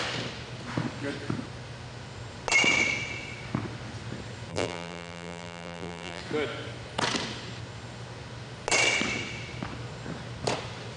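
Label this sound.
softball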